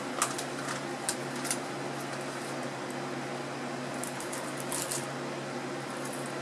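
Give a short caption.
Popcorn being eaten by the handful: scattered short crunches and crinkles of the snack bag, over a steady low hum.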